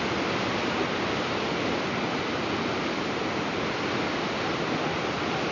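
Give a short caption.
Ocean surf breaking against a rocky shore, heard as a steady, even rush of noise with no single wave standing out.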